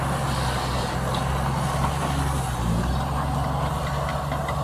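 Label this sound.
diesel engine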